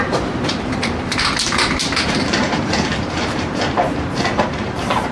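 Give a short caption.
Montana 94 spray can being used: the mixing ball rattles in short bursts as the can is shaken, and paint hisses through the cap in short sprays.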